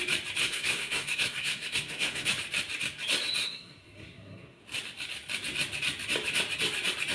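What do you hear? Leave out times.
Carrot being grated on a small metal hand grater.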